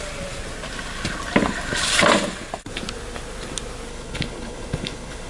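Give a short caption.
Footsteps on a paved garden path: scattered soft steps over a quiet outdoor background.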